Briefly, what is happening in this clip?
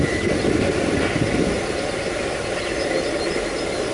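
Distant Sulzer-engined 060-DA diesel-electric locomotive running faintly and steadily as it approaches.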